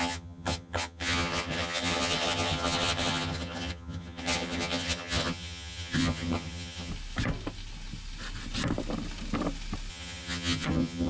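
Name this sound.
chopping and frying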